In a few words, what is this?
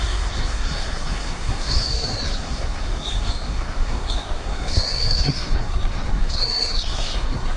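bird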